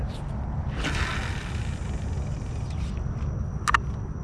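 A cast with a spinning rod: a swish and line paying out off the reel, about half a second in and lasting under a second. A short sharp click follows about three and a half seconds in, over a steady low rumble.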